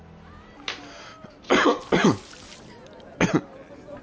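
A person coughing: a light cough about a second in, two loud harsh coughs close together around two seconds, and a short one near the end.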